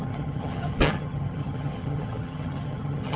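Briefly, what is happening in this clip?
Two sharp knocks as items and the rack are handled inside an open benchtop autoclave's metal chamber.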